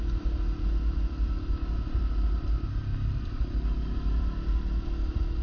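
Kawasaki Versys-X 300's parallel-twin engine running at a steady cruising pace on a dirt track, heard from the rider's position, under a heavy low rumble.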